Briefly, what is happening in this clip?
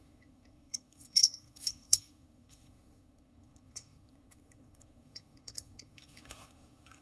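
Brownells BRN Proto AR-15 rifle being reassembled by hand: scattered metal clicks and scrapes as the bolt carrier group is put together and slid into the upper receiver.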